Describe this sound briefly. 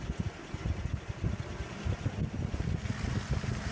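Series Land Rover driving off-road with irregular low thumps and rumble over the rough track.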